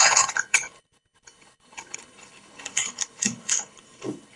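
Light clicks and taps from small parts and tools being handled in an opened car amplifier: a quick run of ticks at the start, then another cluster about three seconds in with a couple of duller knocks.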